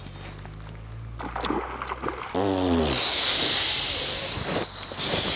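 A hooked trout thrashing and splashing at the water's surface as it is played in close to the bank, a hissing wash of spray that starts about two and a half seconds in. A short falling vocal exclamation comes just as the splashing begins.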